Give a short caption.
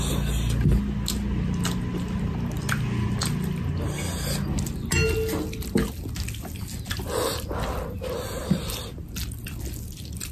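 Chewing and lip smacks of a person eating rice and fish curry by hand, with scattered short clicks over a low background hum.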